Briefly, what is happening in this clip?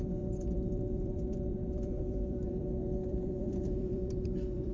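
Airliner cabin noise before take-off: a steady low rumble with two constant hum tones from the engines and air systems.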